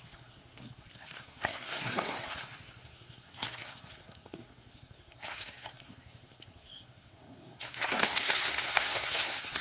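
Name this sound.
fish splashing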